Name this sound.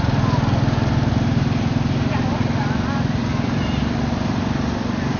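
voices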